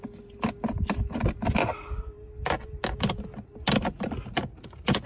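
Irregular metallic clicks and clinks of a socket wrench as a 6 mm socket on an extension is worked at a 5 mm bolt head on a VW Transporter T5's heater blower resistor. The socket is too large for the bolt and does not grip.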